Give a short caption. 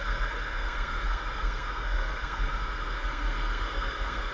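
Electric go-kart motor whining over the rumble and rattle of the kart at speed, the whine rising again and again as the kart accelerates out of corners and falling off into them.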